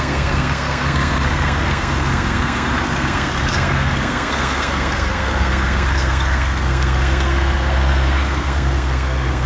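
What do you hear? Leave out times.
Diesel farm tractor engines running steadily as they tow a loaded trailer.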